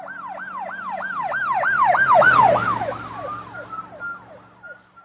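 Emergency vehicle siren passing, a falling whoop repeating about three times a second that grows louder to a peak about two seconds in and then fades away, with a rush of vehicle noise at its loudest.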